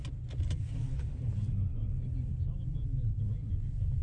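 Car cabin noise while driving: a steady low rumble of engine and road, with a few short clicks in the first second.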